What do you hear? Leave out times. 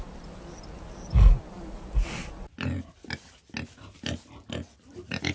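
Wild boar grunting and snuffling in short bursts.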